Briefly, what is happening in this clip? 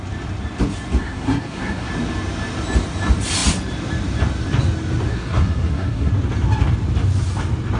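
Sandite railhead treatment train passing slowly over a level crossing, top-and-tailed by two Class 66 diesel locomotives: the heavy rumble of their two-stroke V12 engines with wheels clicking over the rail joints.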